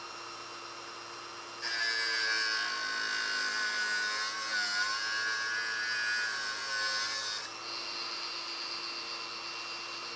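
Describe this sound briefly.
Hilti AG 4S-A22 22 V brushless cordless angle grinder running.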